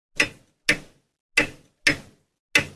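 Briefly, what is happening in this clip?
A clock ticking.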